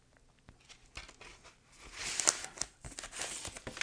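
A poly-lined paper record inner sleeve rustling and crinkling as an LP is slid out of its cardboard jacket. A few light clicks come first, and the rustle is louder from about halfway in.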